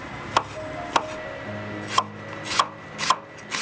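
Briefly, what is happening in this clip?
Kitchen knife cutting on a wooden cutting board: a few single cuts through deep-fried tofu.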